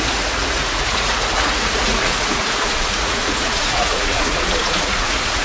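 Small waterfall splashing into a shallow rocky pool: a steady rush and patter of falling water.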